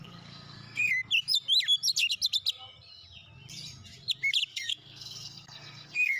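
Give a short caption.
Oriental magpie-robin singing in full voice.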